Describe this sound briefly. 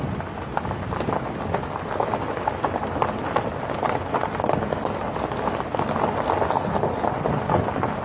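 Steady, rumbling wind noise buffeting the microphone while moving along a road, crackling throughout, with road noise underneath.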